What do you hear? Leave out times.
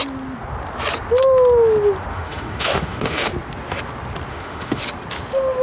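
Snow crunching in sharp, separate crunches, several times.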